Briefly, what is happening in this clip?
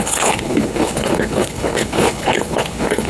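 Close-miked eating of Portuguese-style egg tarts: repeated bites with the flaky pastry shell crunching and crackling, and chewing between bites.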